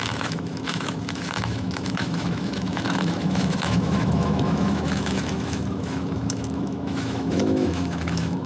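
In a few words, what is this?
handling noise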